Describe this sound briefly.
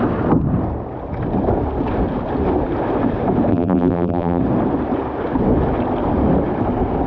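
Wind buffeting the microphone and water rushing and splashing along the hull of a one-person outrigger canoe paddled fast through choppy swell, with spray hitting the bow-mounted camera.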